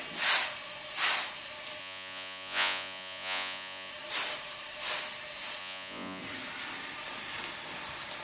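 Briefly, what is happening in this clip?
Short-handled straw broom sweeping a floor covering.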